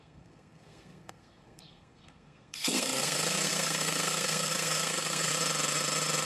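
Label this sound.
nitro engine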